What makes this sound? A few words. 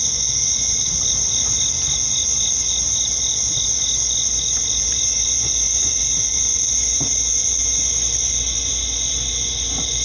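crickets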